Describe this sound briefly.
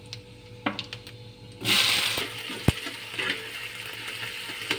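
Whole spices crackling lightly in hot oil in a kadai.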